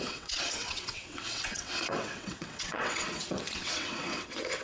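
Cutlery clinking and scraping on plates during a meal, a run of short, irregular clinks.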